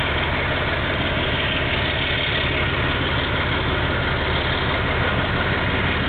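Diesel locomotive engine running steadily with a low rumble, growing slightly louder near the end.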